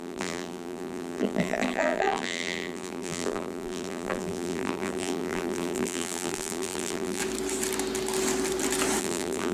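Rustling and crinkling of a soft fabric baby toy as a large dog pushes it about with its nose, starting about five and a half seconds in. A few sharp taps about one and a half seconds in, over a steady hum.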